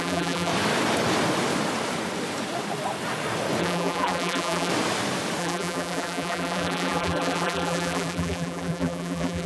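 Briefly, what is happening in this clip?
Ocean surf washing ashore.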